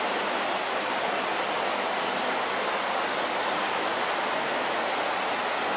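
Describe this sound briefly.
Steady rushing hiss of aquarium water and air bubbles from tank aeration and filtration, even and unbroken.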